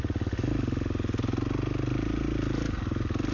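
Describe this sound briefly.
Dirt bike engine running under way, its note rising and falling with the throttle as it is ridden along a trail.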